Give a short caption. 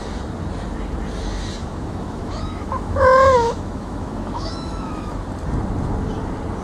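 Cats meowing among nursing kittens: several short, high-pitched mews scattered through.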